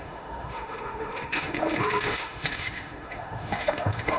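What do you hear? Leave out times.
Clicks and light rattles from an electric stand fan being handled: its grille, plastic housing and wires knocking as it is turned and the motor wiring is taken in hand.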